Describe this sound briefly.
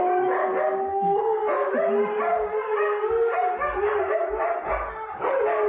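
Four Siberian huskies howling together in a loud chorus of overlapping, long-held howls, set off by police siren sounds played to them.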